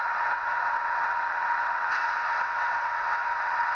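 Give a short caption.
Model electric locomotive sound: a loud, steady whine over a hiss.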